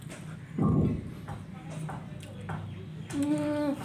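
Mouth sounds of people eating noodles with chopsticks: slurping and clicky lip and tongue sounds, with a short loud burst about half a second in. A hummed 'mmm' is held near the end.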